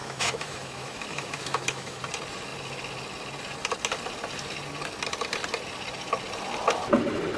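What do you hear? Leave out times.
A wooden stick stirring thick paint in a metal tin, scraping and knocking against the tin's sides and bottom as it loosens the thickened paint settled at the bottom.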